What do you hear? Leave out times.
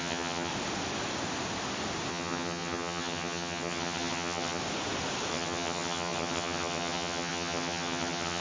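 A river in flood rushing through rapids.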